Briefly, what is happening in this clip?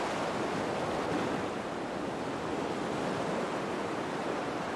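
Steady rushing noise like running water.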